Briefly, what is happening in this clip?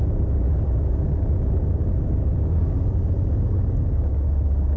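Alpi Pioneer 300's Rotax flat-four engine and propeller running steadily on the ground, heard from inside the cockpit as a loud, even low drone.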